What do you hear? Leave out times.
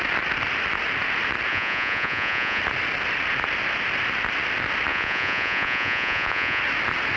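Steady hiss of radio static on an open, narrow-band air-to-ground voice channel between transmissions.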